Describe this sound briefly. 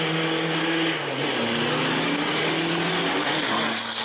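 Beetle-bodied Volkswagen slalom race car's engine revving hard, its note climbing and dropping over and over as the car brakes and accelerates between cone chicanes.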